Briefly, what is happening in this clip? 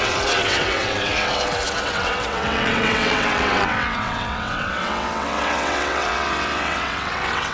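Racing superbikes at high revs, passing at speed. The engine notes rise and fall with throttle and gear changes, and the pitch shifts a few times as different bikes go by.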